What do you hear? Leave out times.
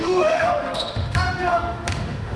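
A basketball bouncing on the wooden floor of a large gym, with repeated sharp knocks, amid players' and spectators' voices calling out through the hall.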